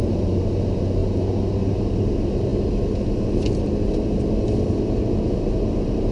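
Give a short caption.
Steady low rumble of a car cruising at motorway speed, heard from inside the cabin: road and engine noise.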